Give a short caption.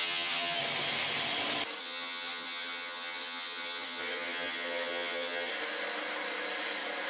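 Belt grinder running with wooden handle scales pressed against the moving belt, a steady sanding noise as the machete handle is shaped. The sound changes abruptly several times as the work shifts between passes.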